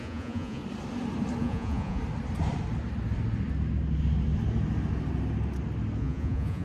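Motor vehicle engine running nearby, a low rumble that builds over the first few seconds and then holds steady.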